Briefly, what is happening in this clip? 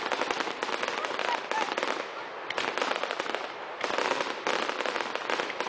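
Fireworks display: aerial shells bursting in a dense, continuous barrage of rapid cracks and crackling pops, easing off briefly a few times before picking up again.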